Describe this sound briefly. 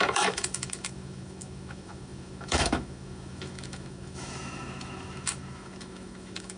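Irregular clicks, taps and light scratches of small plastic and metal parts being handled and worked by hand on an RC jet's retractable landing gear.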